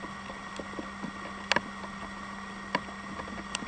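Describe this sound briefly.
Irregular sharp clicks and light knocks from hands handling gear and a fish aboard a kayak, over a steady faint hum.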